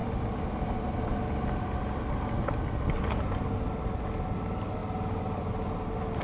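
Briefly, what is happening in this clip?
Motorcycle engine running under way, heard from on board the bike over a rough, potholed dirt road.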